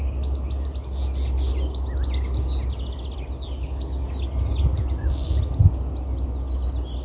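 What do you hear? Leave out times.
Several songbirds singing and calling from the hedgerow, with many short chirps and trills throughout, over a steady low rumble.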